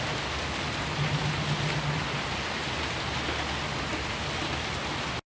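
Steady rain sound, an even hiss, that cuts off suddenly about five seconds in.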